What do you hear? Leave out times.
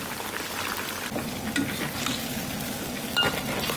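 Snakehead fish frying in hot oil: a steady sizzle, with scattered sharp clicks and knocks.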